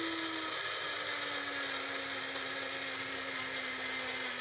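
Small 200 W electric spice grinder running continuously with its blades grinding sugar into powder: a steady high motor whine over hiss, its tone dropping a little about half a second in and then holding steady.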